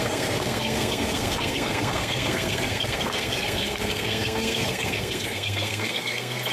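Bus ride and city street traffic noise, sped up to about four times normal speed so that it comes out as a busy, chattering jumble of high chirps and ticks over a steady rush.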